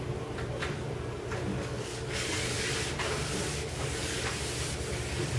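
Chalkboard being rubbed with a hand-held piece of chalk or an eraser: a scratchy rubbing in several strokes that starts about two seconds in and lasts about three seconds, over a low steady hum.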